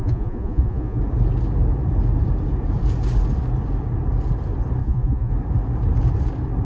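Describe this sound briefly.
Steady low rumble of tyre and engine noise heard from inside a moving car.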